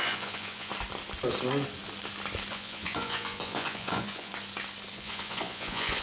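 Sliced white onion sizzling in hot olive oil in a stainless steel wok, with many small crackles and pops throughout.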